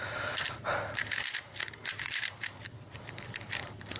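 Layers of a magnetic 3x3 speed cube with one corner piece missing being turned fast by hand: short clicking turns in irregular quick bursts.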